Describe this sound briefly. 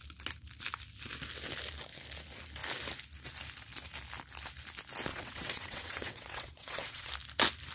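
Thin plastic bag crinkling and tearing as a vinyl toy figure is worked out of it.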